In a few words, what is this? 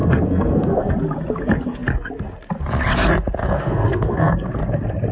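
scuba bubbles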